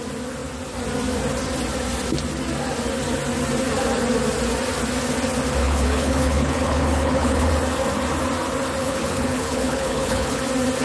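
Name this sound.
honeybees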